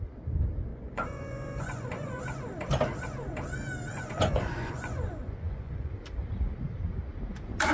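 Portable band sawmill's engine being started and run up, its pitch rising and falling from about one to five seconds in. Near the end a loud rushing noise starts suddenly and keeps going.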